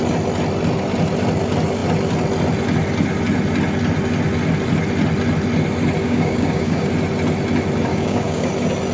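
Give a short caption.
Outdoor condenser unit of an old Elektroclima split air conditioner running, its compressor and fan giving a steady hum.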